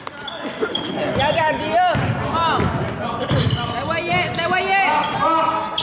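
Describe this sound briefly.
Basketball bouncing on a wooden gym floor during a game, with players' shouts and calls echoing around the hall.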